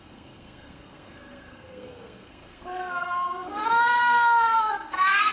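A rubber balloon squealing as air is let out through its stretched neck: quiet for about three seconds, then a loud, wavering, high squeal held for about a second and a half, followed by shorter squeals near the end.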